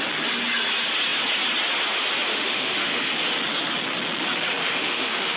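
A steady, loud rushing hiss with no distinct impacts, tones or voices.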